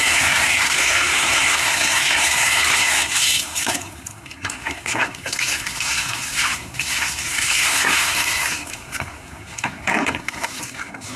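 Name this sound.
garden hose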